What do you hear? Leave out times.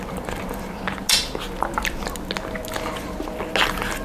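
Close-miked mouth sounds of eating soft banana pudding.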